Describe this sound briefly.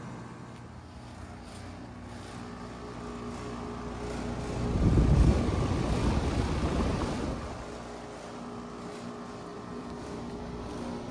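Outdoor heat pump condensing units running: a steady compressor hum with the rushing of the condenser fan.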